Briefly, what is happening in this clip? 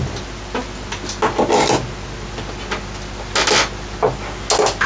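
Steel parts of a drill-press milling spindle adapter clicking and knocking as the assembly is taken apart by hand and the pieces set down on a workbench: scattered light clinks and taps.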